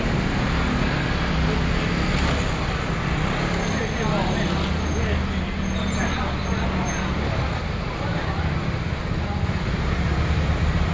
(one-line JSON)
{"title": "Sanchong, New Taipei city - SoundWalk", "date": "2012-10-05 21:33:00", "latitude": "25.07", "longitude": "121.50", "altitude": "10", "timezone": "Asia/Taipei"}